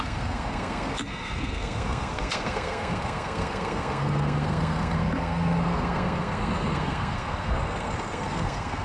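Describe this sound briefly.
Road traffic passing on the road alongside: car and truck engines humming and tyres on the pavement, with a few sharp clicks.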